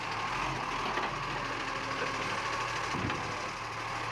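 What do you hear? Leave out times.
Side-loading garbage truck working at the kerb, its engine and hydraulics running steadily, with several sharp knocks as the arm grabs and handles the wheelie bins.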